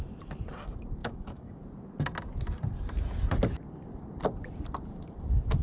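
Wind buffeting the microphone on a fishing kayak at sea, over water lapping against the hull. Scattered irregular knocks and clicks come from the rod and reel being handled during the fight.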